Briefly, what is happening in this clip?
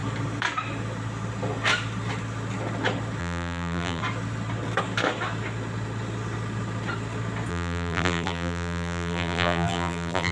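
Tata Hitachi crawler excavator's diesel engine running steadily as the machine crawls down off a trailer onto the road, its steel tracks clanking and clinking irregularly.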